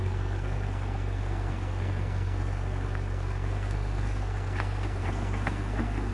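Muddy floodwater rushing over rocks in a creek, with a mini excavator's engine running steadily underneath. A few light knocks near the end.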